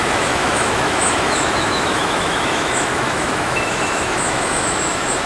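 Steady rush of wind with short, very high-pitched bird chirps scattered throughout. A single faint chime note rings about three and a half seconds in.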